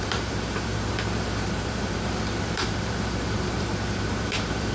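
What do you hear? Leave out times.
A metal blade tool makes faint, sharp clicks as it picks at the flaky, delaminated layers of an iPhone 6 Plus logic board. There are about six clicks, irregularly spaced, over a steady low hum.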